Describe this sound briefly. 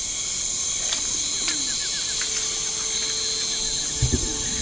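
Tropical rainforest insect chorus.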